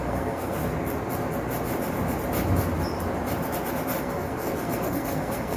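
Paintbrush stroking and dabbing acrylic paint onto a cotton cloth diaper towel: faint, quick, light scratchy strokes, several a second, over a low steady hum.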